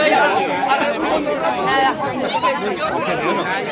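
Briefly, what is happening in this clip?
A small crowd of children and adults chattering, many voices talking over one another.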